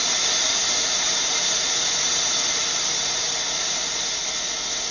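A steady, even hiss with no rhythm or clatter, starting and cutting off abruptly.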